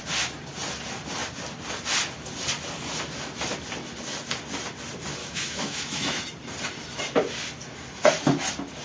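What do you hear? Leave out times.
Long thin wooden rolling pin rolling out a thin sheet of dough on a floured wooden board: soft, faint rubbing strokes.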